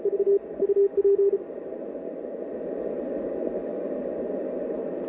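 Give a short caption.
Morse code (CW) on an Icom IC-7610 transceiver.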